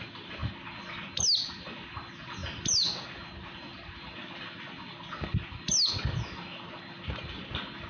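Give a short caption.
Female white-eye (pleci) calling.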